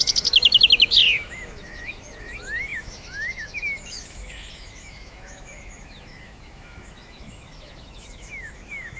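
Male chaffinch singing: a fast run of repeated notes ending in a quick flourish. Scattered quieter chirps and short trills of other small birds follow.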